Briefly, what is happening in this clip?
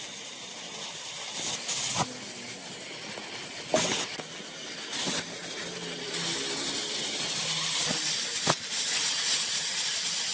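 Oxy-fuel cutting torch hissing steadily as it burns through the steel motorcycle frame, getting louder as it goes, with a few sharp clicks and cracks along the way.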